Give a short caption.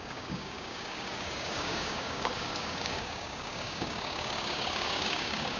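Truck engines running steadily under indistinct voices, with several sharp bangs.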